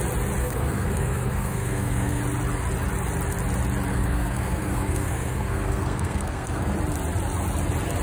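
A steady stream of water poured into a plant pot, splashing onto dry potting soil.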